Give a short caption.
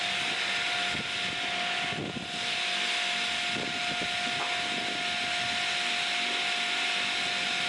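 Swing-blade sawmill's circular saw running with a steady high whine over a dense hiss as it cuts a pine log.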